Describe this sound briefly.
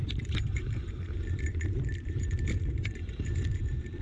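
Mountain bike rolling fast down a dirt trail, heard from a camera mounted on the handlebars: a steady low rumble with rattles and clicks of the bike over bumps.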